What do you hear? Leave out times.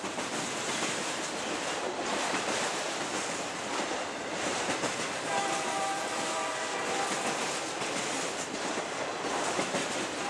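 A long freight train of autorack cars rolling past, its steel wheels rumbling and clattering steadily over the rails.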